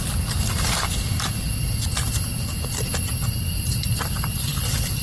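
Footsteps and rustling through the forest floor's litter, with a handful of scattered snaps and clicks, over a low rumble and a faint steady high tone.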